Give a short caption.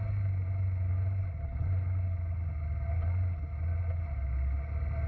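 Suzuki Quadrunner LT300 ATV's single-cylinder four-stroke engine running while being ridden.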